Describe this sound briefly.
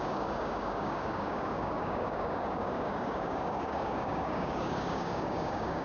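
Steady road traffic noise mixed with wind on the microphone from riding a bicycle.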